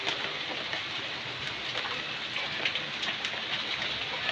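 Heavy rain falling: a steady dense hiss of the downpour, dotted with sharp ticks of drops striking close by.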